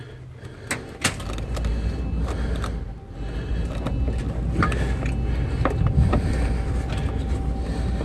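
Scattered small metallic clicks and knocks of hand tools working a bolt into place, over a steady low hum that starts about a second in.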